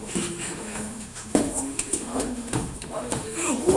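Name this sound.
voice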